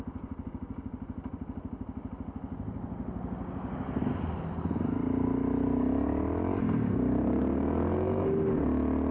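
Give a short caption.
Honda CRF250L's single-cylinder four-stroke engine, first running low with an even pulse.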